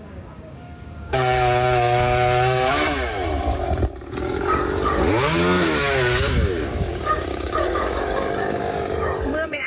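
Chainsaw engine running, coming in loud with a steady note about one and a half seconds in; midway its pitch sags and recovers, as when it bogs down biting into wood, and it keeps running until just before the end.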